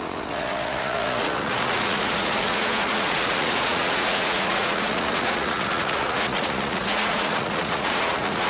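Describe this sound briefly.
KTM Duke single-cylinder motorcycle engine on a track lap, with heavy wind rush.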